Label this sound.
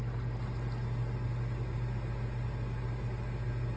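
whisk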